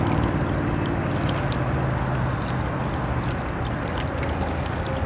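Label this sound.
ship engine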